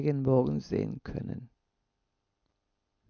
Sound effects > Human sounds and actions
Regenbogen - German language
for free. Wer immer nur schwarz-weiss denkt, wird nie einen Regenbogen sehen. (This German language).
language, talk